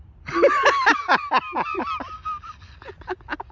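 A person laughing hard: a rapid run of high-pitched "ha" bursts starting about half a second in, then softer, shorter laughs near the end.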